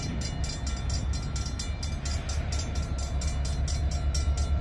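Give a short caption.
EMD SD70M diesel locomotive running light, its 16-cylinder prime mover giving a steady low rumble as it approaches a grade crossing, with the crossing bell ringing.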